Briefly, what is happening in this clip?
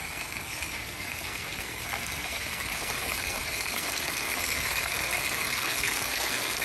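Chicken pieces deep-frying in hot oil in a wok, a loud, steady sizzle.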